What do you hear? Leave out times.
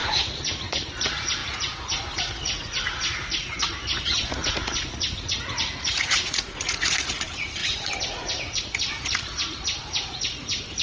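Catfish thrashing and splashing in a shallow muddy puddle, with wet slaps and sloshes now and then.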